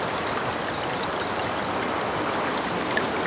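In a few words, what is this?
water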